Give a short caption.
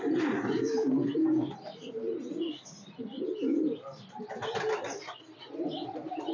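Domestic pigeons cooing in a loft, several birds overlapping in a continuous low, wavering coo.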